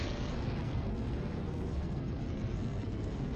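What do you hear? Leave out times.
Space Shuttle launch.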